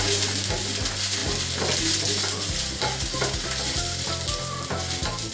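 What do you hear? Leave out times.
Chopped garlic sizzling in hot oil in a small frying pan while being stirred, with occasional sharp taps of the stirring utensil against the pan. The garlic is frying toward golden brown for a tadka.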